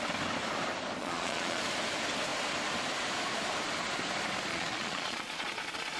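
Wet concrete pouring down a metal mixer-truck chute into a rebar-lined wooden form: a steady rushing noise, with the concrete mixer truck running.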